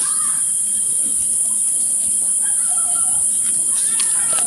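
Steady high-pitched drone of insects, with faint clucks and short calls of chickens scattered through the middle and latter part.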